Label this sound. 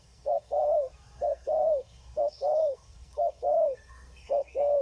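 dove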